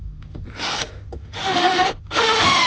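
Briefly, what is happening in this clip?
Cordless drill driving screws through a steel corner bracket into timber.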